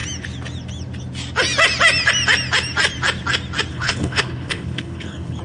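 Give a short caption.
Bursts of high-pitched laughter in quick repeated "ha" strokes.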